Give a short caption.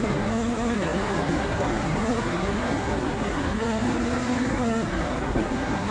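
Model aircraft in flight: loud wind rush over the onboard camera's microphone, with a propeller engine's drone underneath that wavers up and down in pitch.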